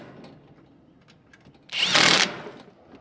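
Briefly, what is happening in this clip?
Cordless drill with a socket bit running M6 bolts into a steel coop frame, in three short bursts.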